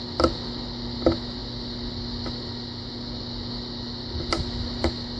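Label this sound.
lock pick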